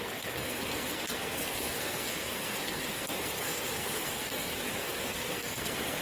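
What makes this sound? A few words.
cooking fire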